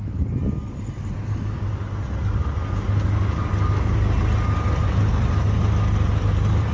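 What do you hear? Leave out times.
Engines of classic cars and trucks running as they drive slowly past one after another, a steady low rumble whose sound changes abruptly several times, with crowd voices in the background.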